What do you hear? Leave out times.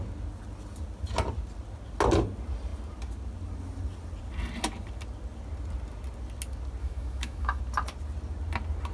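Scattered sharp clicks and snaps of hand tools and wire being handled on a wooden bench, including a crimping tool pressing a ferrule onto a wire.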